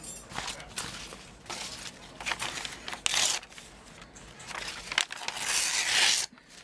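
Sheets of paint-covered paper (gelli prints) rustling and crackling as they are handled and spread out, in a string of bursts. The loudest and longest comes about four and a half to six and a half seconds in and stops abruptly.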